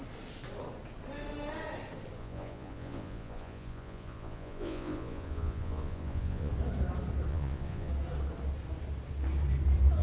Düsseldorf, HBF, Gleis Nebenzugang - düsseldorf, hbf, gleis nebenzugang
At the main station.
soundmap nrw: social ambiences/ listen to the people - in & outdoor nearfield recordings